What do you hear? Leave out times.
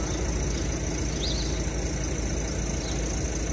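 Steady outdoor background noise: a low rumble with a faint steady hum and a few faint, short high chirps scattered through it.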